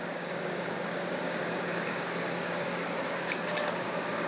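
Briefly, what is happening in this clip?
Butler metal planer running as it machines dovetails in steel, its moving table and drive giving a steady mechanical noise with a faint hum.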